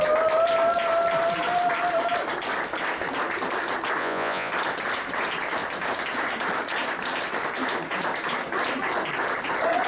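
Audience applauding at the curtain call, steady clapping throughout. Over it a single voice calls out in one long, slightly rising held note at the start, and again near the end.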